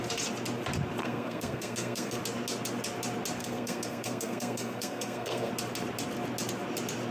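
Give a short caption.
Quick, light tapping and clicking as a kitten paws at a mirror.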